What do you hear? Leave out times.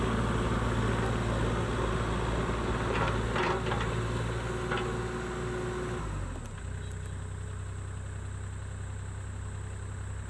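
Kubota KX040-4 mini excavator's four-cylinder diesel engine running under load as the machine tracks and works its boom, with a steady whine and scattered clanks.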